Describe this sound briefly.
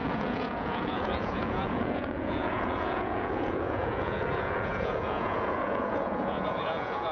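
F-16 Fighting Falcon jet engine, loud and steady, as the jet flies its display manoeuvres overhead.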